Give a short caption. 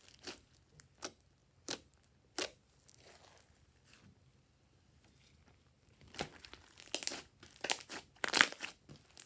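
Hands stretching, poking and pressing glitter slime, making many short sharp pops and clicks in quick clusters with pauses between.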